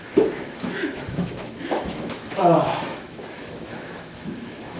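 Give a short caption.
Indistinct voices of several men calling out in short bursts, with no clear words.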